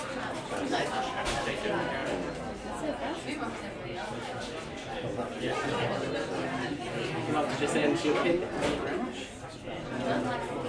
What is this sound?
Soundscapes > Indoors
genteel pub restaurant chatter, happy, peaceful, lively conversation
Country pub atmos, south east England, 9pm. People laughing and chatting, occasional sounds of plates and cutlery, good natured walla
happy, clinking, pub, England, lively, people, restaurant, drink, chat, laughter